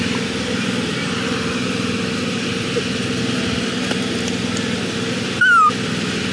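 A baby macaque gives one short, high call that falls in pitch, about five seconds in. A steady low drone runs underneath throughout.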